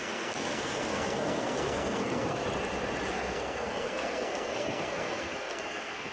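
SM42 diesel shunting locomotive running light past at speed. Its sound swells to a peak about two seconds in, then slowly fades.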